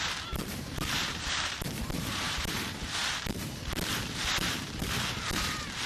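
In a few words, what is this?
fireworks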